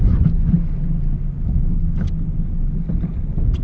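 A boat's outboard motor running steadily at trolling speed, with a low hum, as the boat moves through choppy water. Two light clicks come about halfway through and near the end.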